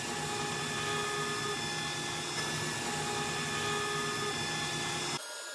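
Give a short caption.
Air-cooled ER32 CNC router spindle running at high speed, its pointed V-bit cutting a shallow slot into a wooden frame: a steady whine with several high tones over the cutting noise.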